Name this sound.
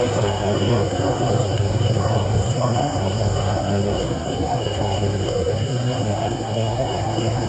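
insect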